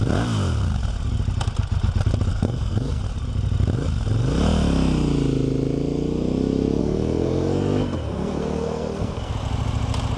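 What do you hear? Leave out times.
KTM 1190 Adventure's V-twin engine through an aftermarket Akrapovic exhaust, revved several times in rising and falling blips.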